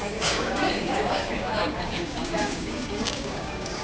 Chick-fil-a in Boone, North Carolina